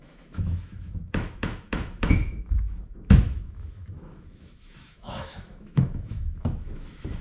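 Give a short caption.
Thuds and knocks on a boat deck.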